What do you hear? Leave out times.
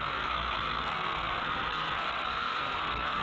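Loud, steady engine and running noise heard from onboard a racing vehicle driving on a dirt track.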